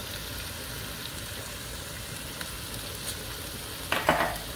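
Onion, tomato and spice masala sizzling steadily as it fries in olive oil in a nonstick pan, with a few faint ticks and one short, louder scrape a little after four seconds in.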